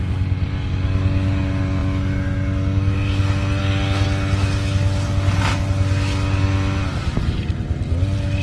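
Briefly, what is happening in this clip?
Single-cylinder diesel engine of a hand tractor running steadily under load while tilling.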